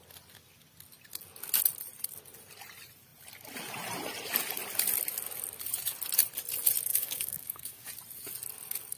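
Shallow river water splashing and trickling around a caught silver arowana held in the water at the angler's feet, with a few small clicks at first, then louder sloshing from about a third of the way in until near the end.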